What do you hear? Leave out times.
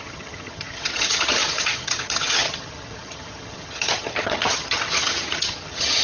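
A paper instruction booklet rustling and crinkling as its pages are flipped over by hand, in several separate bursts with quiet gaps between.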